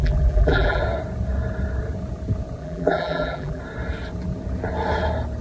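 A man's hard, effortful breathing during dumbbell overhead presses: three forceful exhales about two seconds apart, over a steady low hum.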